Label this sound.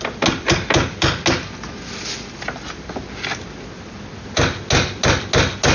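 hammer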